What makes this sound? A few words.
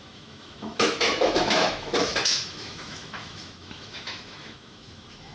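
rain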